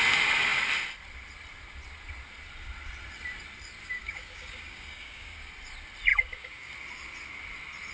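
Wind and riding noise on a bicycle-mounted camera's microphone. A loud rush in the first second stops abruptly, giving way to a quieter low rumble of wind buffeting. A few sharp clicks come through, the loudest about six seconds in.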